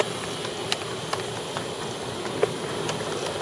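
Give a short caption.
A 7¼-inch gauge miniature Black 5 steam locomotive running with its train: a steady hiss and running noise, with irregular sharp clicks from the wheels on the track.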